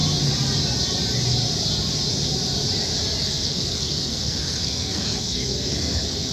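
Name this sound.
vehicle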